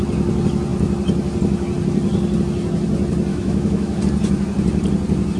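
A steady low drone, like an engine running at constant speed, with a constant hum in it.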